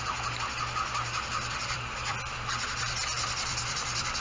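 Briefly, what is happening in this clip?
Marker tip rubbing back and forth on paper as a drawing is coloured in, faint, in stretches with a few short breaks.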